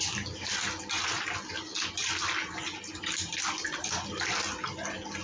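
Wet squishing of tomato and brinjal chokha being mashed by hand in a steel bowl, in quick irregular squelches.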